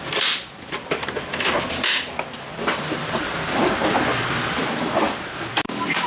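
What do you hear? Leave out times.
Metal latches of an aluminium-edged rack flight case clicking open, and its lid and panels knocking and rattling as they are handled.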